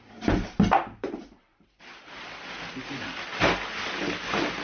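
Two sharp thumps, as of cardboard packaging knocked or set down, then a clear plastic bag rustling and crinkling as it is pulled off the boxed electric skateboard.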